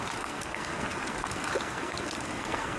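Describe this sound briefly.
Water splashing and dripping as sluice box mats are rinsed in a plastic tub: water pours off a lifted mat back into the tub, and the mats are dunked and swished in muddy water. A steady rush of flowing water runs behind, with small splashes and drips scattered throughout.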